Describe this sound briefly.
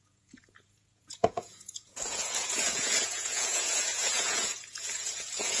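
Plastic bubble wrap being handled. A few scattered crackles and taps come first.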